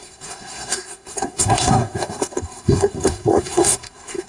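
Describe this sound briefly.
Handwriting on paper: scratchy pen strokes that come in short spells with pauses between them, plus a few sharp clicks and taps.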